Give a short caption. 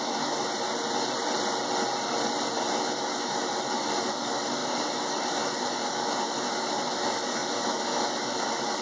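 CNC machine spindle running steadily while a fine engraving bit cuts a thin metal sheet: an even machine hum with several held tones over a hiss of cutting noise.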